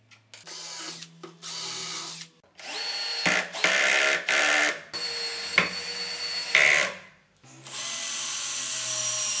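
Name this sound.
cordless drill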